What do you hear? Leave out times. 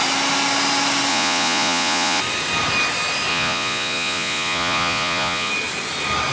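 Xiaomi Dreame V9 cordless stick vacuum running with a steady high whine.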